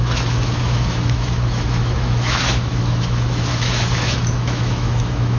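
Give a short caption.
A nylon backpack being opened and a packed one-man tent pulled out in its stuff sack.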